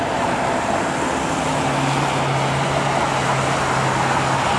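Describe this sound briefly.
Road traffic passing on a busy multi-lane road: a steady rush of tyres and engines.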